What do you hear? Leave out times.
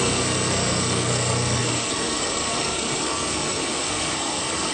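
DC motor (a 220 V, 1600 rpm machine) running from a student-built buck converter, giving a steady whir.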